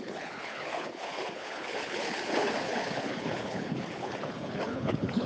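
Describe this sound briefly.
Pool water sloshing and splashing as California sea lions swim fast laps, with waves washing against the enclosure walls and a few sharper splashes.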